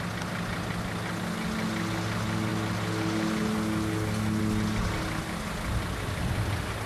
ul. Weglowa, Lodz
Weglowa street Lodz
18 November